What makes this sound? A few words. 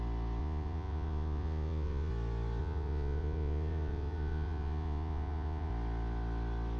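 hum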